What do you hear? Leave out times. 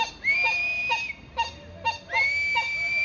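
A whistle blown in a steady rhythm.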